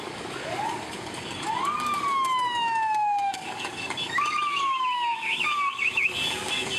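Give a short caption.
A stream of motorcycles riding past one after another, their engines running and revving.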